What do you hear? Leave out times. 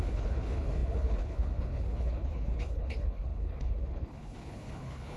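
Jet engines of an Air China twin-engine airliner on its landing roll: a loud roar over a deep rumble that slowly fades as the plane rolls away down the runway.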